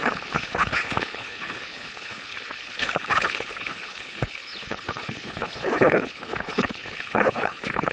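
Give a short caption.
Dense crackling and rattling from an electric scooter riding over a rough, sandy dirt track: grit and bumps under the tyres and the jolting camera.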